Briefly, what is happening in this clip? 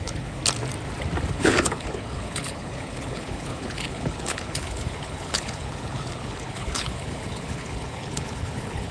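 Shallow floodwater sloshing and splashing.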